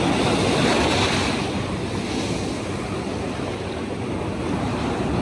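Sea waves breaking and washing over a rocky shelf: one wave swells to a crash about a second in, then dies back into a quieter hiss of surf.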